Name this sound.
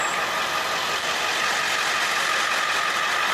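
truck engine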